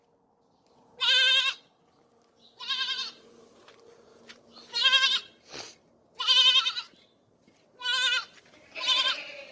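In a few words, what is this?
goat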